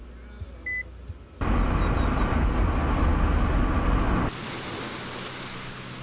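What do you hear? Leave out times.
A few sharp clicks.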